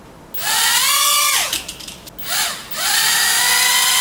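Small toy quadcopter's motors and propellers whining as they spin up. A rising whine holds for about a second and falls away, then comes a short blip, then a longer steady whine from about three seconds in.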